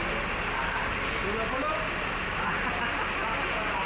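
Steady engine sound of an idling bus, with people's voices talking in the background.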